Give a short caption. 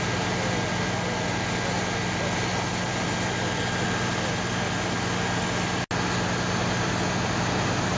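Steady drone of heavy diesel machinery running, with a constant low hum, as the truck-mounted hydraulic crane handles a drill rod.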